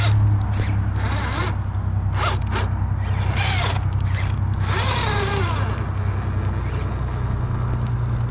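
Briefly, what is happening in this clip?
Axial Early Bronco RC rock crawler on RC4WD Attitude M/T tires crawling over rough ground: small motor and gear whine rising and falling, with tires scraping and crunching over rock in clusters.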